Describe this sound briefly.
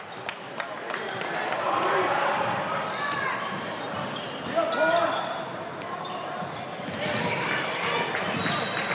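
Live sound of a basketball game in a reverberant gym: the ball bouncing on the hardwood court, sneakers squeaking a few times, and indistinct shouts and talk from players and spectators.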